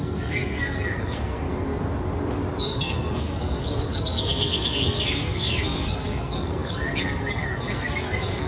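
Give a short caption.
Several songbirds singing in short repeated phrases and trills, over a steady low background rumble with a faint steady hum.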